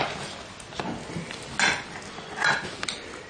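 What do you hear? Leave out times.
Metal spoon clinking and scraping as wet cat food is served onto a plastic plate: a handful of separate short clicks and scrapes.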